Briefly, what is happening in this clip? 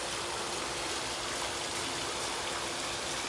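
Steady rain with water trickling through a pebble-lined garden channel.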